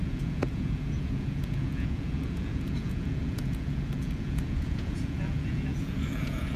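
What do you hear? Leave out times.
Cabin noise of an Airbus A380-800 rolling on the ground after landing: a steady low rumble from the engines and airframe.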